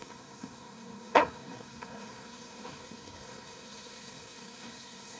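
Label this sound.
sizzling fish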